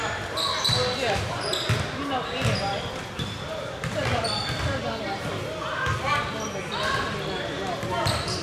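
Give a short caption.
Basketball bouncing on a hardwood gym floor during play, with voices of players and spectators echoing through a large hall.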